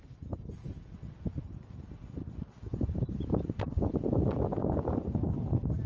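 Wind buffeting the microphone, an uneven low rumble that grows stronger about halfway through.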